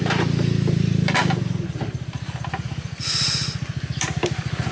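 Small boat engine running with a low, even firing beat that slows about two seconds in, as if throttled back. A few sharp knocks and a short hiss just after three seconds sit on top.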